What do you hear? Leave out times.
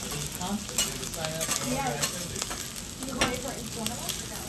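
Egg sizzling on a hot steel teppanyaki griddle while a metal spatula scrapes and taps against the plate, breaking it up, with several sharp scraping clicks among the steady sizzle.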